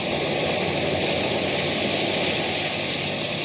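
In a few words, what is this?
background noise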